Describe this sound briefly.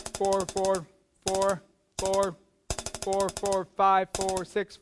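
Rapid clicking drumstick strokes on a hi-hat cymbal, mixed with short buzzing vocal sounds from the player.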